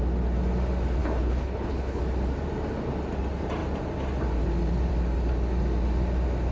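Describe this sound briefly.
Caterpillar 320B excavator's diesel engine running under load.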